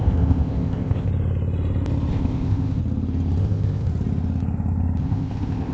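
A vehicle engine idling close by, a loud steady low hum, with a single faint click about two seconds in.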